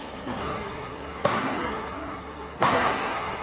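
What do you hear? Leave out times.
Badminton rackets hitting a shuttlecock in a rally: three sharp, loud hits.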